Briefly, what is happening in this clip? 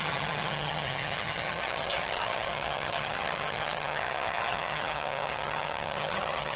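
John Deere 2038R compact tractor's diesel engine running, with a wavering whine that rises and falls in pitch.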